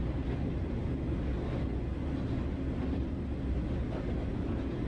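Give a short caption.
Cabin noise inside a KiHa 40 diesel railcar under way: the underfloor diesel engine and the wheels on the rails make a steady, loud drone, with faint scattered clicks.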